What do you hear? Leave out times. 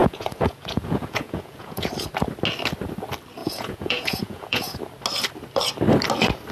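Close-miked eating sounds: a person chewing and biting egg noodles and fried chicken pakora, with many short sharp mouth clicks.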